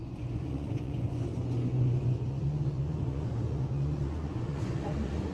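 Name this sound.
car engine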